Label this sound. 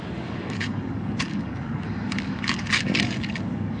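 tackle box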